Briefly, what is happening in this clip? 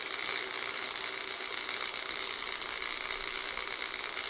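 A $99 Harbor Freight wire-feed welder turned up to its maximum setting, running one long continuous arc on 11-gauge steel stock.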